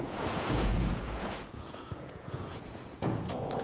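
Footsteps and clothing rustle as people climb an indoor staircase, with a heavy low thump about a second in and a sharp knock a little after three seconds.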